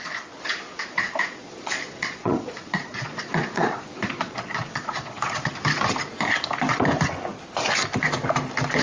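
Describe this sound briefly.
A utensil beating a thick egg, cream, cheese and almond-flour batter in a bowl: quick, irregular clicks and scrapes against the bowl, with wet stirring sounds.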